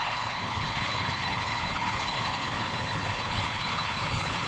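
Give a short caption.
Qantas Boeing 747-400ER's jet engines running loud and steady: a high, constant fan whine over a broad rush of jet noise.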